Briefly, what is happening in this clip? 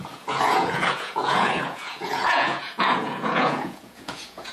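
A whippet and a saluki puppy play-fighting, with play barks and growls in bursts.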